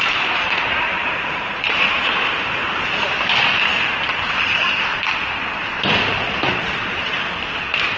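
Ice hockey play in a rink: sharp clacks of sticks and puck, about eight of them at irregular intervals, with the heaviest knock about six seconds in, over the steady scraping hiss of skates on the ice.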